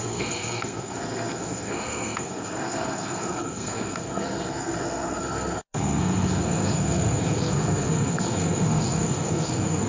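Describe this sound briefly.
Steady high-pitched drone of insects, with a few short high chirps over it.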